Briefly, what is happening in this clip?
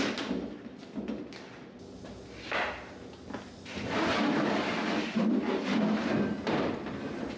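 Sheet metal being cut to size with a corded power tool, with rattles and thumps of the sheet on the plywood bench between spells of the tool running.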